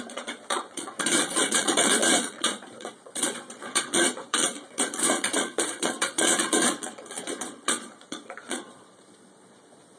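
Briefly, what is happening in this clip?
A dog eating from a stainless steel bowl.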